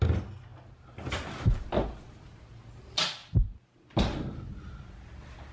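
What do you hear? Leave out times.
A door being worked.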